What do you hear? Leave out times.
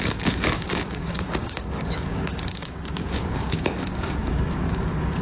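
A knife sawing through the very crispy, flaky crust of a croissant bagel, giving a continuous run of crackling crunches as the laminated layers break.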